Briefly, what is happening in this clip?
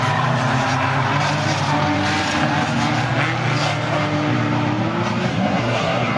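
Several banger race cars' engines revving at once, their pitches rising and falling, with tyres skidding on the track.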